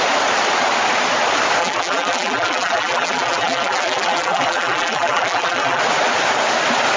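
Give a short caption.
Steady rushing of water stirred up by a moving boat, churning along the hull and wake: an even, unbroken wash with no engine note.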